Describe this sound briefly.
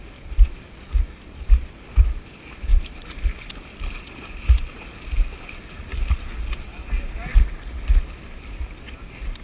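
Footsteps of a person wading through a shallow muddy creek.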